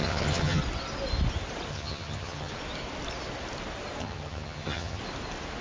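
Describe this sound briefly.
A thin stream of water poured from an enamel kettle into a clay pot, falling onto the sorrel leaves covering the dolma, heard as a faint steady trickle.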